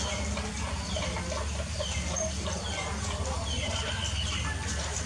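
Dogs eating from metal pans, with scattered small clicks of chewing and of muzzles against the pans, over repeated short, falling chirps from birds.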